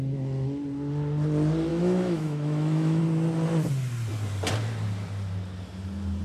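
Sport side-by-side UTV engine running hard on concrete, its note climbing and easing, then dropping to a lower steady drone about three and a half seconds in. A single sharp knock sounds about four and a half seconds in.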